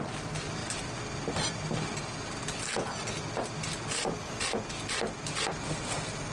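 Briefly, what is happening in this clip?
Kitchen utensils knocking on a wooden board and cookware in quick, irregular runs of sharp taps, over a steady low hum.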